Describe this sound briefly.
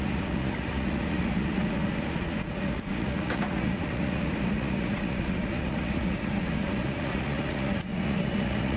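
Steady cabin noise inside a Boeing 737-200 Advanced waiting for takeoff: an even rushing hum with a constant low drone underneath.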